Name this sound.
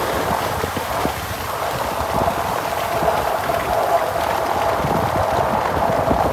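car tyres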